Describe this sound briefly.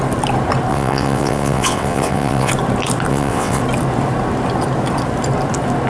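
Close-miked chewing of stewed chicken.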